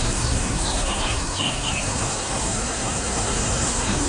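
Outdoor ambience: a steady hiss of background noise with a few short bird chirps between about a half and two seconds in.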